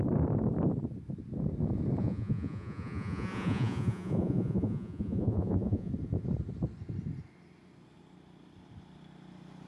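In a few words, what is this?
wind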